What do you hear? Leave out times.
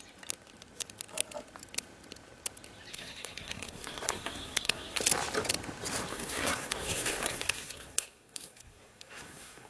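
Small sticks of firewood clattering as they are dropped into the metal chimney of a StoveTec rocket stove, loading it with fuel.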